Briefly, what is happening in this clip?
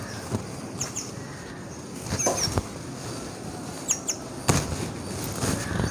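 Eggplant plants being handled: leaves and stems rustling, with a scatter of sharp snaps and crackles.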